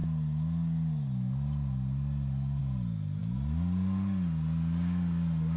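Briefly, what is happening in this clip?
Side-by-side UTV engine running at a low crawl, its pitch dropping and rising again several times as the throttle is blipped.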